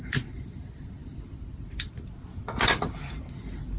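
A few short, sharp clicks over quiet room tone: one about a third of a second in, a fainter one at about two seconds, and a quick double click near three seconds, the loudest of them.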